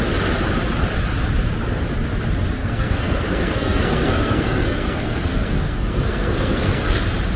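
Small sea waves washing up onto a sandy beach, with wind buffeting the microphone.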